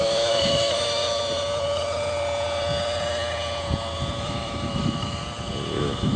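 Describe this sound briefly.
Nitro glow engine of a T-Rex 600 RC helicopter running at a steady idle, slowly getting quieter as it is carried away.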